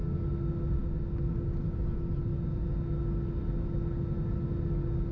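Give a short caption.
Airbus A320 cabin noise while taxiing, heard from inside the cabin: the jet engines run at low taxi thrust as a steady hum with one constant droning tone over a low rumble.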